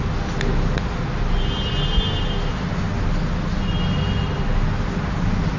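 A chalkboard being wiped clean with a duster, under a steady low background rumble. There are two sharp clicks about half a second in.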